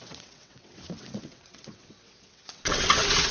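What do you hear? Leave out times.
Electric trike towing a bicycle caravan rolling over a leaf-strewn forest track: tyres rustling and crackling through dry leaves and the rig rattling.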